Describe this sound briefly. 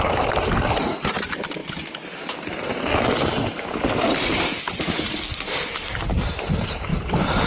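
Cube Stereo 150 full-suspension mountain bike descending rough, stony singletrack: tyres crunching over rocks and dirt and the bike rattling and clacking over each bump.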